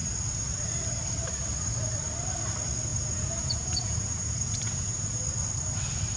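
A steady high-pitched insect drone over a constant low rumble, with two brief high chirps a little past halfway.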